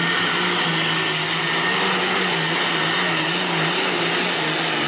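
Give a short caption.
International Harvester 1066 pulling tractor's turbocharged diesel engine running flat out under load as it drags the weight-transfer sled, with a high whine over the engine note.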